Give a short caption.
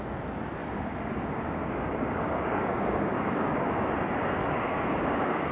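A British Airways Boeing 747-400 passes low overhead on landing approach, its four jet engines whining with high tones that slide down in pitch.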